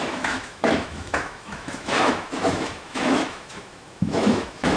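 Scraping and knocking of hand work with stone and mortar: a sharp knock a little under a second in, then several scrapes and shuffles.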